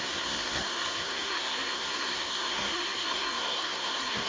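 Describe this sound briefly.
Electric hand mixer running at a steady high whine, its beaters churning butter, brown sugar and eggs in a stainless steel bowl.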